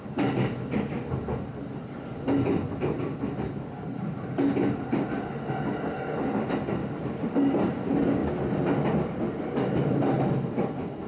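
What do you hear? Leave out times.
JR E231-series commuter train running at steady speed, heard from inside the car.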